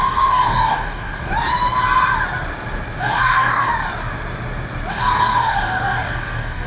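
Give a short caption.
A person wailing in distress.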